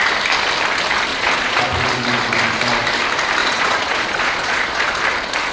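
Congregation applauding: many hands clapping in a dense, even patter that swells up right at the start.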